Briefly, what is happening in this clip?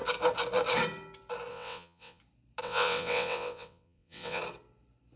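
Kitchen knife sawing through cooked steak in a cast iron skillet, the blade rasping against the pan's bottom. About five strokes with short quiet gaps between.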